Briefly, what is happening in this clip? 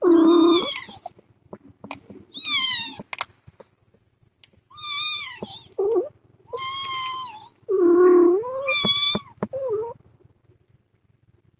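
Kittens meowing over and over.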